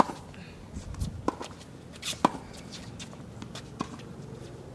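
Tennis ball struck by a racket and bouncing on a hard court: a series of sharp pocks about a second apart, the loudest about a quarter second in.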